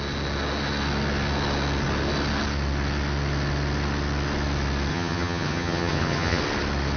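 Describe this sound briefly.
Thunder Tiger E700 radio-controlled helicopter in flight, its motor and main rotor blades running hard with a steady low hum under a thin high whine that wavers slightly. It is picked up close by a camera mounted on the helicopter.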